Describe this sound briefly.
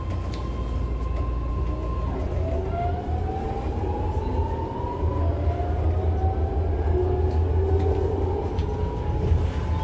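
BART Legacy Fleet car pulling away and accelerating.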